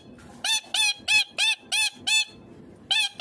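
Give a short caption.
Indian ringneck parakeet calling.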